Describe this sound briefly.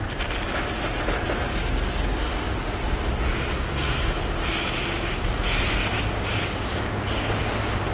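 Steady, loud outdoor rumble and hiss.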